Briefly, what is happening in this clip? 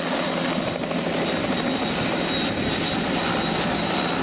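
Mil Mi-8-family twin-turbine transport helicopter flying past.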